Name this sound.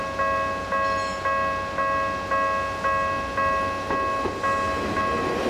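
crossing bell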